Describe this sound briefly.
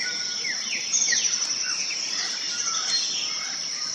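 Wild birds chirping and calling.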